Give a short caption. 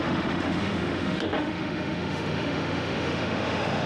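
Vehicle engine running steadily, with a few sharp clicks and knocks over it.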